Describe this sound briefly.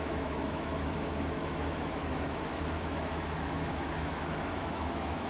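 Plastic recycling extrusion and pelletizing line running: a steady, even machine hum.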